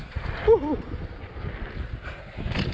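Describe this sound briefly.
Mountain bike descending a dirt downhill trail: steady wind buffeting on the microphone over tyre and trail noise, with knocks and rattles from the bike over the bumps.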